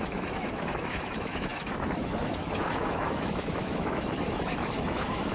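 Wind buffeting the microphone over the steady running of a boat on the river.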